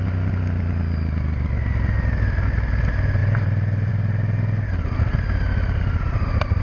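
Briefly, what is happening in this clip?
Honda Varadero XL1000's V-twin engine under way.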